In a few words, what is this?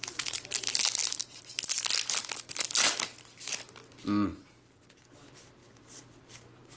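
card pack wrapper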